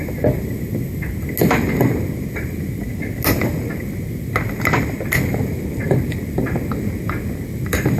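Small scissors snipping the cord lacing off the copper windings of an e-bike hub motor's stator: quiet, sharp clicks at irregular intervals, about one or two a second.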